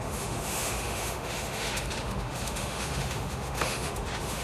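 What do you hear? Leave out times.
Scissors cutting along the edge of a paper template, cut after cut in irregular strokes, over a low steady hum.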